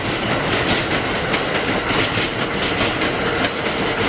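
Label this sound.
passenger train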